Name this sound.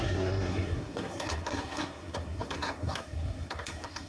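bipod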